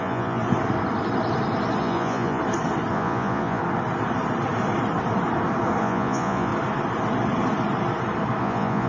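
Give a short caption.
Steady outdoor nature ambience: an even rushing noise with a high hiss above it that breaks off briefly a few times, and a few faint, short bird chirps.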